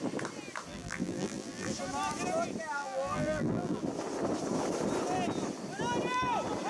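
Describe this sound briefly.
Scattered shouts and calls from soccer players and people on the sideline, heard across an open field with wind noise on the microphone.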